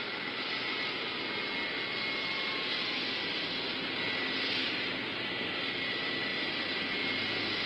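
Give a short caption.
Jet airliner engines running on an airport apron.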